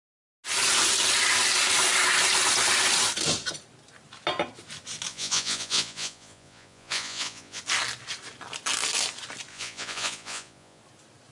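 Water runs from a tap in a steady rush for nearly three seconds and stops. A kitchen knife then cuts a whole bamboo shoot on a wooden board, with a few sharp knocks followed by short rasping strokes as the blade slices through the tough husk.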